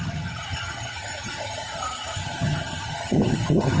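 Sea surf breaking on a sandy beach, a steady low rumble with wind on the microphone, and two short loud bumps near the end.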